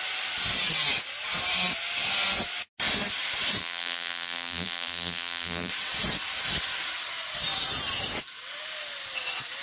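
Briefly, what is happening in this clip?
Electric angle grinder grinding the steel edge of an axe blank cut from a tractor plough disc, in uneven surges as the disc is pressed on and eased off, its whine dipping and rising.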